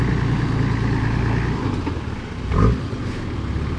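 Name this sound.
car engine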